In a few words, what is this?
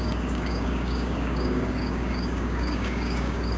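cricket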